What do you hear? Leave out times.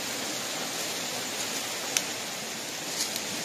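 Shallow stream running over rocks.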